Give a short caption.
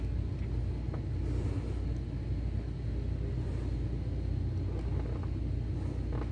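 Steady low mechanical hum of workshop background, with three sharp isolated clicks.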